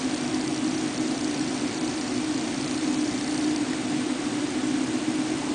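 Steady low hum under a faint even hiss: constant background noise, with no distinct event.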